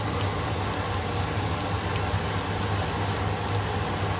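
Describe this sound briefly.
Soup at a rolling boil in a pot, bubbling and spattering steadily over a low steady hum.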